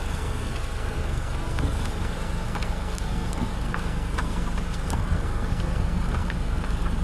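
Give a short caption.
Car engine hum and road noise heard inside a moving car, with low steady tones that shift a few times as it speeds up, and scattered light clicks and rattles.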